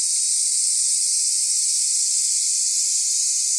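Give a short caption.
Steady, even high-pitched hiss with no low sound under it.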